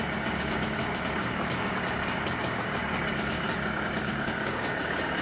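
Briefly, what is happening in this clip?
Cold start of a 2002 Yamaha Blaster's single-cylinder two-stroke engine on full choke after weeks unused: a few kicks of the kick starter.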